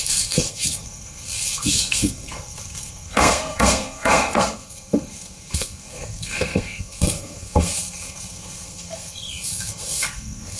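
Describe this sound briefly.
Long knife cutting and chopping through a singed dog carcass, meat and bone, on a hard board: scattered knocks and thuds.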